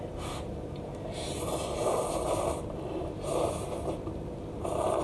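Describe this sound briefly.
A person slurping instant cup noodles off a fork.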